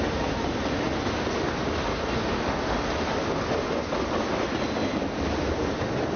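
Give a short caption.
Enclosed autorack freight cars rolling past: steady noise of steel wheels on the rails, with faint clicks as the wheels pass over the rail joints.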